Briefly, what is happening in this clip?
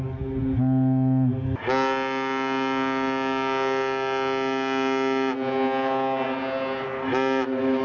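Fednav cargo ships' horns sounding in turn: a string of deep, steady horn blasts, some long and some short, breaking off and starting again about a dozen times.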